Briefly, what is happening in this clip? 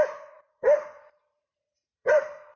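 Cadaver dog barking in short clusters of two to four barks, about a dozen in all, at the spot in the drained grotto where it is alerting.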